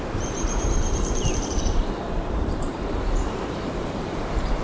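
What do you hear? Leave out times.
Outdoor ambience: a steady rushing noise with a strong low rumble, and birds chirping high above it.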